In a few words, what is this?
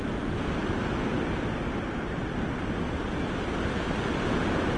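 wind noise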